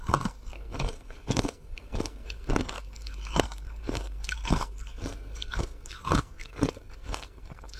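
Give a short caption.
Matcha-dusted ice being bitten and chewed close to a clip-on microphone.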